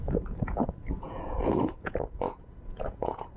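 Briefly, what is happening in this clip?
Close-miked eating sounds from a clip-on mic: chewing and wet mouth clicks.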